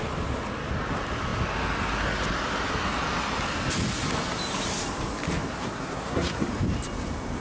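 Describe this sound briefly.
Inside a ZiU-682 trolleybus.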